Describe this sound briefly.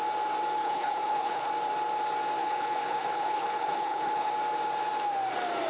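Porter-Cable disc sander's motor running with a steady whine.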